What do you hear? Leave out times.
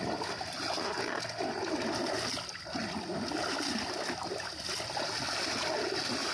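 Water splashing and churning in irregular surges as a gill net is hauled up by hand over the side of a wooden boat.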